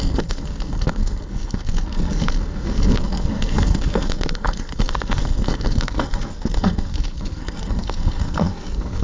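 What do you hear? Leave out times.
Hardtail mountain bike rattling over a rough gravel trail, heard through a camera taped to its handlebars: a constant low rumble with many irregular sharp clicks and knocks as the bike and bars jolt.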